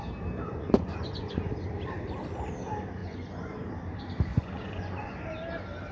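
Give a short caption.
Outdoor ambience: scattered short bird chirps over a steady background hiss.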